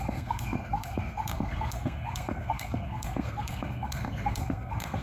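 A jump rope slapping the asphalt on every turn, a steady run of sharp ticks about four a second.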